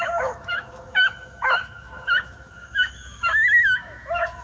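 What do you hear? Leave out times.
A pack of young beagles giving tongue while running a rabbit.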